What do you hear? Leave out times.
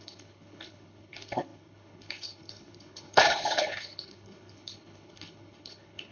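Steel kitchen pots, bowls and spoons clattering as they are handled: scattered knocks and clinks.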